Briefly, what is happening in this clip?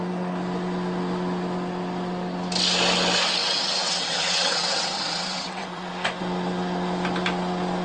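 Benchtop drill press running steadily as a Forstner bit bores a recess into a plywood block.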